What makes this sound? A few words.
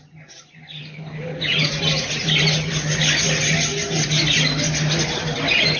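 birds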